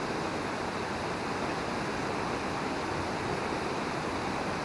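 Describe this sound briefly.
Steady rushing of river rapids over rocks close by, with a waterfall pouring into the river. It is one even wash of water noise that does not change.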